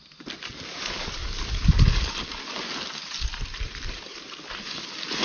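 Rustling and crackling of forest undergrowth as someone moves through it, with a low thump about one and a half seconds in.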